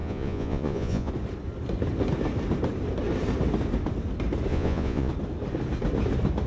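Train running along the track: a steady low rumble with scattered clicks from the wheels on the rails.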